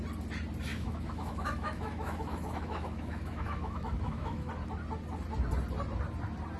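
A crowd of Dekalb Brown laying hens clucking in wire transport cages, many short overlapping calls, over a steady low hum.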